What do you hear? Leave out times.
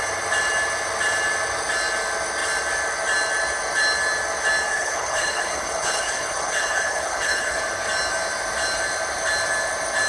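Sound-equipped model diesel locomotive running steadily, its engine sound played through a small onboard speaker: thin, with no deep bass and no change in pitch.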